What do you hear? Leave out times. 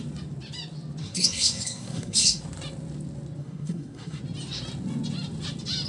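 Zebra finches calling.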